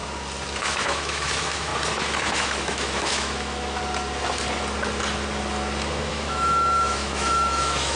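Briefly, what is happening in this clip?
John Deere excavator running steadily as its grapple bucket tears into and crushes a wood-frame house, with loud cracks and crashes of splintering lumber and debris.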